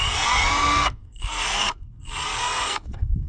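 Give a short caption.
Cordless power driver spinning on the wheel nut of an RC truck's tire, run in three bursts.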